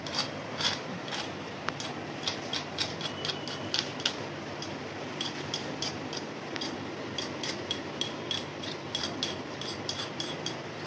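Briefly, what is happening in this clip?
Stone pestle pounding and grinding ivy gourd (tindora) and tomato chutney in a granite stone mortar.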